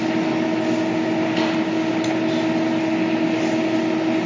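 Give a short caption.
Steady hum over a faint hiss, the even drone of a fan, appliance or electrical hum.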